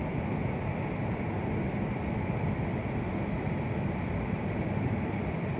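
Steady, even hum and rumble inside the passenger cabin of an E6 series Shinkansen car, with no separate knocks or changes.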